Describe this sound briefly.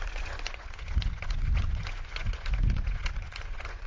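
Audience applauding: a dense, irregular patter of many hands clapping.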